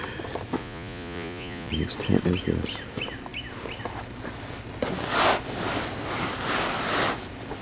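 Small birds chirping, a run of short repeated high calls, with a few low knocks; then, about four and a half seconds in, two longer bursts of rustling as tent fabric brushes close against the microphone.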